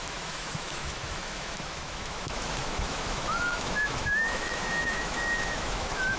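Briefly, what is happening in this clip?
Steady rain falling on wet ground and stone.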